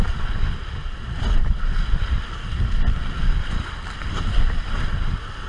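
Whitewater rapids rushing and splashing around an inflatable raft, heard close up on the boat's camera, with wind buffeting the microphone in a heavy, surging low rumble.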